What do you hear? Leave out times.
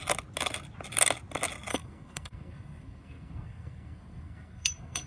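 Thin metal rod clinking and scraping against the inside of a glass vase while packing coloured sand into a layered picture.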